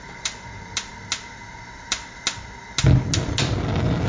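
Gas hob burner being lit: the spark igniter clicks about eight times, then the gas catches about three seconds in with a soft low whoomp and goes on burning with a steady low rush of flame.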